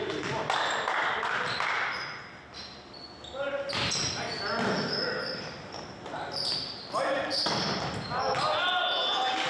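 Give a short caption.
Volleyball rally in a gym: sharp smacks of the ball being hit and striking the floor, short high squeaks of sneakers on the court, and players shouting to each other, all echoing in the large hall.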